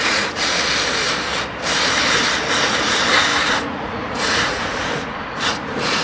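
Aerosol intake cleaner sprayed through a thin extension straw onto a small carburetor shaft, hissing in several bursts: two long ones of about two seconds each, then a few shorter ones.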